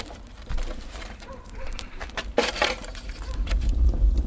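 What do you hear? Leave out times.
A metal shovel scraping and pushing burning logs and embers across the floor of a wood-fired brick dome oven, in several scraping strokes with knocks between them.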